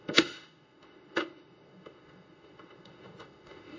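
Flathead screwdriver prying the plastic side panel of a router gateway, giving sharp plastic clicks and snaps as the panel's retaining clips give way: a loud click about half a second in, another a second later, and a quick cluster of clicks near the end.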